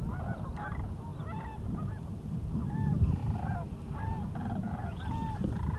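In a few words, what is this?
geese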